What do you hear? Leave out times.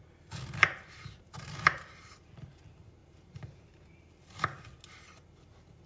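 Knife on a cutting board during food prep.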